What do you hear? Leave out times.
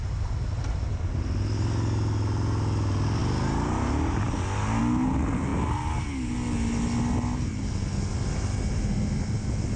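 Aprilia Tuono motorcycle engine heard from the rider's seat, accelerating hard through the gears: the revs climb several times and drop back at each shift or roll-off.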